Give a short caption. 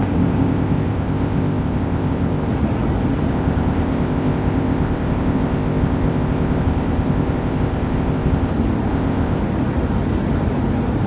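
Steady cabin noise of an Airbus A319 airliner on approach, heard from the front row: a low, even rush of air and engine hum that does not change in level.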